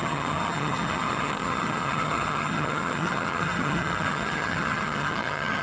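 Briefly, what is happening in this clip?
TriMet MAX light-rail train, a Siemens SD660 car, pulling away from the platform: its electric traction motors whine with a slowly rising pitch as it accelerates, over the rumble of wheels on rail.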